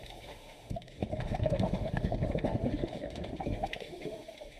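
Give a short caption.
Scuba diver breathing through a regulator, heard underwater.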